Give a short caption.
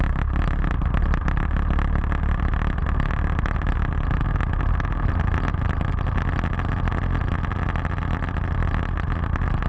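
Motorcycle engine running at low revs as a deep, steady rumble.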